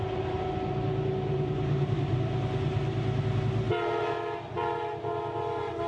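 Metro-North GE Genesis P32AC-DM diesel locomotive running through a station with its horn blowing: a steady note on the approach, then a fuller multi-note horn chord with short breaks from about four seconds in, dropping in pitch near the end as the locomotive passes. The rumble of the locomotive and the cars' wheels on the rails runs underneath.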